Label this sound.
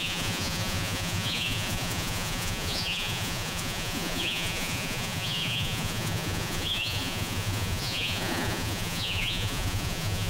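bird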